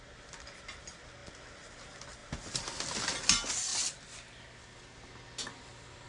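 Metal clanks and rattles as a metal grill grate is handled and set down onto a metal fire pit: a cluster of knocks about two to three and a half seconds in, then one sharp clank near the end.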